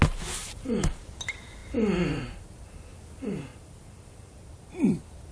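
A man's short strained groans and gasps, each one falling in pitch, coming about once a second, the longest about two seconds in. A few sharp knocks sound near the start.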